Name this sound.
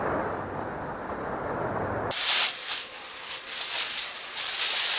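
wind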